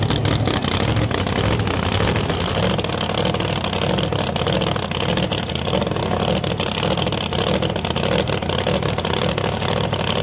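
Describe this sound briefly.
Supercharged drag-racing door cars' engines running at low revs with occasional revving.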